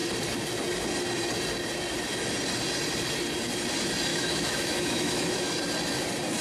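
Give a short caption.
Freight train of steel tank cars rolling past close by: wheels rumbling and clacking steadily over the rails.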